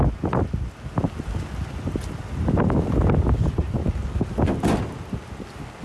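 Wind buffeting a phone microphone in uneven gusts, with a sharp click about four and a half seconds in.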